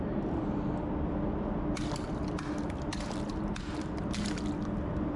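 A small metal hand tool knocking and scraping barnacles on a concrete bridge piling, in a quick irregular run of sharp clicks about one and a half seconds in, over a steady low hum.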